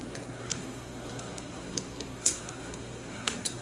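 Light metallic clicks and clinks from a metal grease gun coupler being turned over and worked in the hands, a few sharper clicks standing out in the second half, over a steady low hum.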